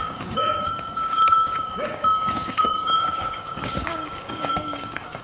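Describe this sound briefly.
Livestock bells on a moving caravan of pack camels ringing steadily, with scattered animal calls and clatter.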